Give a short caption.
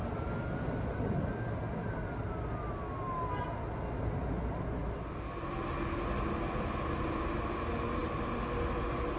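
Street traffic and a passing monorail tram.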